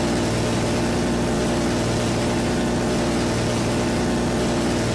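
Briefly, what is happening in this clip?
M134 Minigun, a six-barrelled rotary machine gun, firing one long continuous burst: shots too fast to tell apart merge into a steady, loud buzz.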